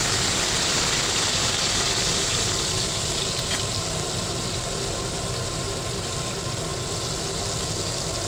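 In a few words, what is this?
frying chicken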